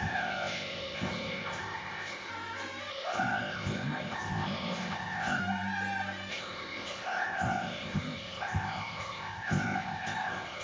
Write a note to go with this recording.
in a small alley, temple festivals, The sound of firecrackers and fireworks, Zoom H4n + Rode NT4